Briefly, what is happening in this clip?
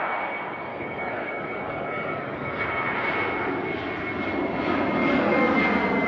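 Twin CFM56-7B turbofans of a Boeing 737-700 climbing out just after takeoff and passing overhead.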